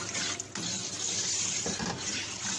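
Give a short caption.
Milky liquid swishing and sloshing as a slotted spoon stirs it round a cooking pot, with a few light knocks of the spoon against the pot.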